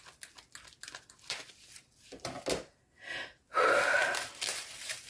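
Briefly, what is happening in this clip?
Packaging rustling and crinkling as items are unwrapped and handled, with quick light clicks and taps.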